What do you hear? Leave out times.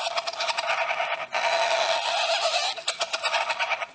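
Dry rattling and scraping of dried plant stems and seed heads as a small handmade puppet theatre is worked by hand.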